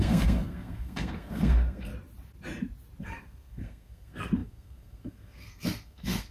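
Bedding rustling and a thump as a man climbs onto a bed and pulls the comforter over himself, then several short sniffs and breaths as he fakes crying.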